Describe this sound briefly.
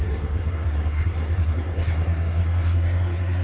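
A Metra commuter train's diesel locomotive running close by.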